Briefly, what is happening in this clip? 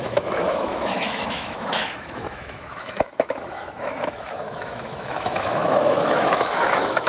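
Skateboard wheels rolling over rough asphalt: a continuous rolling noise that swells and eases several times, broken by a few sharp clacks.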